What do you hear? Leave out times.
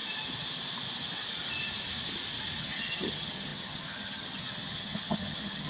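Steady, high-pitched drone of insects outdoors.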